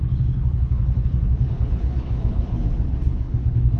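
Loud, steady low rumble of outdoor background noise, with no single event standing out.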